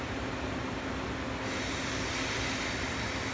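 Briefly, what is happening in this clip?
EF65 electric locomotive and its container freight train.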